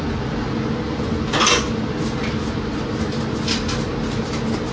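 A plastic shaker of pink Himalayan salt handled over a bowl: one sharp plastic clatter about a second in, then a few lighter clicks. A steady low hum runs underneath.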